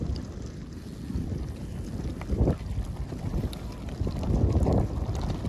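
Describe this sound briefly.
Wind buffeting the microphone: an uneven, low noise that swells and falls, broken by a few sharp knocks.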